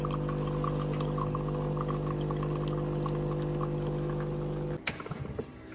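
Automatic coffee machine's pump humming steadily while coffee pours from its twin spout into a mug. The hum cuts off suddenly about four and a half seconds in, followed by a click and then a sharper knock near the end as the mug is taken off the drip tray.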